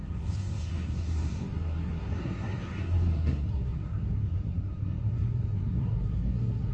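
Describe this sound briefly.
A steady low rumble with three short bursts of hissing.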